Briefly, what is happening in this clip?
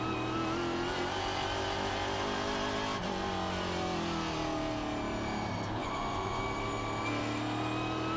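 Pro Stock race car's V8 engine heard from inside the cockpit during racing laps on an oval. The revs drop going into each turn and climb again on the straights, over and over.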